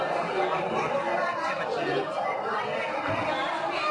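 Speech: people talking, with chatter around them in a room.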